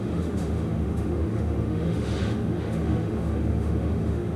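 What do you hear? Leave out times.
Westinghouse hydraulic elevator car travelling with its doors shut, heard from inside the car: a steady low hum with several held low tones, and a few faint soft rattles now and then.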